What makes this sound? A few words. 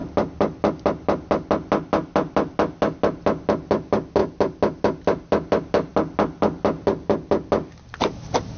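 hammer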